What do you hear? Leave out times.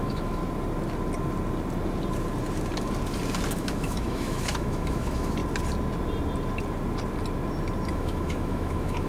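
Steady low hum of a car cabin with the engine idling, a thin steady tone above it, and a few faint clicks of chewing.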